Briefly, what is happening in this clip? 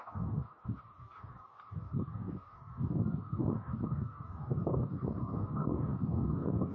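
Wind buffeting a phone microphone in irregular gusts.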